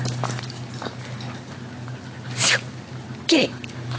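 A border collie gives one short, sharp snort like a sneeze, a little past halfway, as it sniffs close at a turtle on the ground. A woman shouts 'Get it!' just after.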